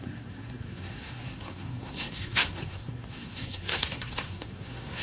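Paper pages of a handmade junk journal being turned and handled by hand: soft paper rustles, with a few brisker page flicks in the second half.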